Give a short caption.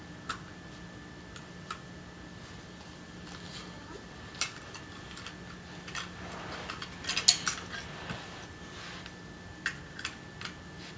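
Scattered small clicks and taps of hard plastic being handled.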